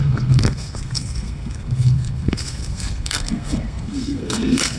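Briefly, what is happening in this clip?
Leaves and a thin leafy stem rustling and snapping as a baby monkey swings on it and pulls at it, with dry leaf litter crackling under it; a run of sharp crackles.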